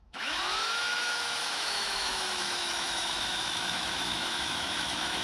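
Portland electric chainsaw starting up about half a second in with a quickly rising whine, then running steadily while cutting into a tree trunk, its pitch sagging slowly under load.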